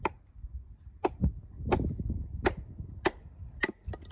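Gransfors Bruks Small Forest Axe splitting a small piece of dry wood on a chopping block: a series of about seven sharp wooden knocks, roughly one every half second, over a low wind rumble on the microphone.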